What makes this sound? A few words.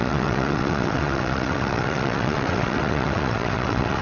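ambient rumble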